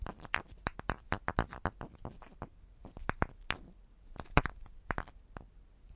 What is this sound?
wood balls handling
Medium to small sized wooden balls handled in hands.